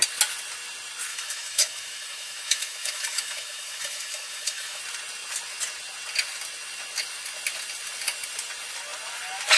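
Scattered light metallic clicks and taps of a screwdriver and small screws as motherboard screws are started into the case standoffs, with one sharper, louder click near the end.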